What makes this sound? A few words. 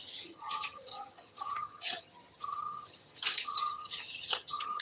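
scissors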